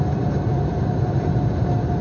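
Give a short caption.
A car driving steadily on an open road, heard from inside the cabin: constant engine and tyre rumble with a faint steady whine.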